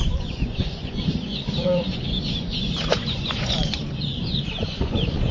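Many birds calling from the reeds, short quick calls repeating over and over, over a steady low rumble. A couple of sharp clicks come a little past two and a half seconds in.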